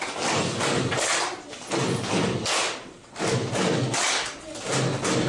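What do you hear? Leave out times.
A classroom full of children's voices talking and calling out at once, with thumps among them.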